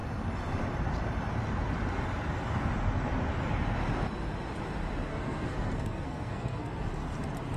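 Steady outdoor noise with a deep, fluctuating rumble and no distinct events, the kind left by wind on the microphone or road traffic.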